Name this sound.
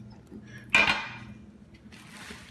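glass cup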